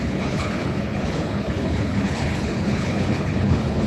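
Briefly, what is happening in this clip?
Covered grain hopper cars of a freight train rolling past: the steady, even noise of steel wheels running on the rails.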